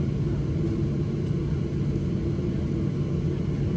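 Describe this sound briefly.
Steady cabin rumble of a Boeing 737-700 taxiing, its CFM56-7B engines at idle thrust.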